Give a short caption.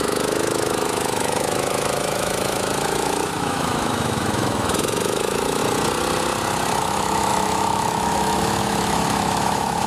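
Small engine of a converted riding lawn mower running hard as it ploughs through mud.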